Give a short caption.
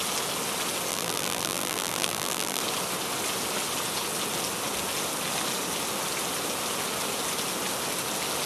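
Steady rain falling on window glass, an even hiss of drops with a couple of slightly louder individual drops.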